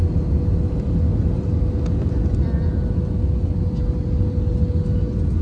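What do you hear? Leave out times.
Jet airliner rolling on the runway, heard from inside the passenger cabin.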